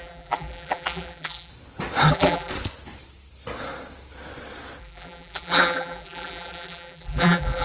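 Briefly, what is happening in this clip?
Irregular rustling, scuffing and knocks close to the microphone as someone moves through debris and handles objects.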